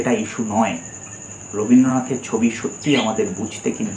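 A cricket's steady high-pitched chirring runs behind a man's voice talking in Bengali.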